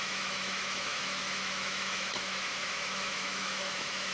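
Steady mechanical hum with hiss, and three short clicks, the loudest about halfway through, as a set-top box circuit board is handled.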